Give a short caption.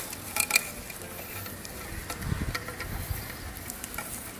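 Thin steel binding wire being wound and twisted by hand around a coir rope and a wooden plank: scattered small scratches and clicks of wire on wood and rope fibre, with a louder scratch late on.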